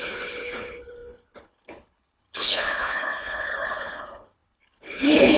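A Hung Gar kung fu practitioner exhales forcefully through the mouth in hissing breaths as he strikes: a faint one at the start, a long, louder one about two and a half seconds in, and a shorter one near the end.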